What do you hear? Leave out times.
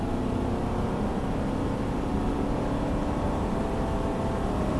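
Car driving at highway speed, heard from inside the cabin: steady road and engine noise.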